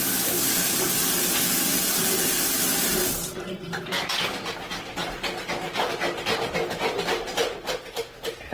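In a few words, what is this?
water tap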